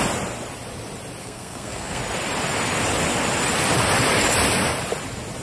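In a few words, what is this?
ocean waves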